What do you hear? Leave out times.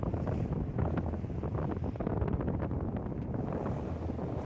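Passenger ferry under way: the engine's low, evenly pulsing hum beneath the rush of water along the hull, with wind buffeting the microphone in gusts.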